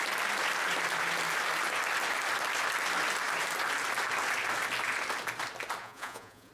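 Congregation applauding loudly, a dense patter of many hands clapping that dies away about five and a half to six and a half seconds in, with a few last claps.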